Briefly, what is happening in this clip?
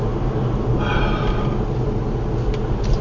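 Steady road and tyre noise inside the cabin of a moving Tesla, an electric car, heard as a low, even rumble with no engine note.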